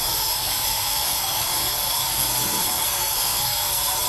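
Chicken shingaras (samosas) deep-frying in hot oil in a pan: a steady, soft sizzling and bubbling.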